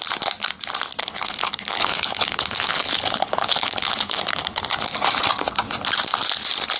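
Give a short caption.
Metallic foil wrapper of a 1996 Fleer Ultra X-Men Wolverine trading card pack being torn open and crinkled by hand.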